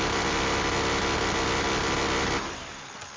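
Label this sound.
minigun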